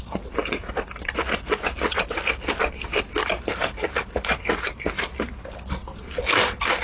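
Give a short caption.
A person chewing and biting food with chopsticks, a quick irregular run of small clicks and smacks from the mouth.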